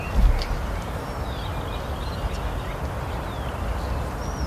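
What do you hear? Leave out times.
Outdoor ambience of small birds chirping, short repeated chirps scattered throughout, over a low steady rumble.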